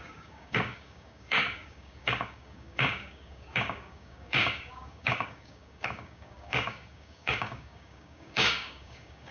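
Knife chopping through a block of tempeh onto a wooden cutting board: about a dozen sharp knocks, roughly one every three-quarters of a second, the last one loudest.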